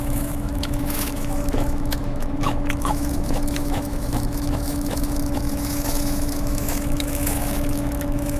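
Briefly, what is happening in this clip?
Biting and chewing of yangnyeom chicken (Korean sauced fried chicken), picked up close on a clip-on microphone, in a run of short mouth clicks and bites. A steady low hum runs underneath.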